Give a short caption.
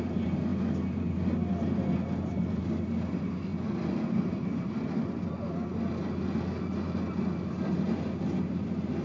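Steady low rumble and rush of a Eurostar high-speed train running at speed, heard from inside the passenger carriage.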